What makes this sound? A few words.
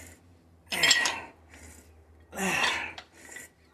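exercise breathing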